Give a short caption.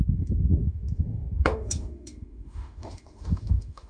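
Short-barrelled AR with a CMMG .22 LR conversion kit and a Franklin Armory binary trigger firing.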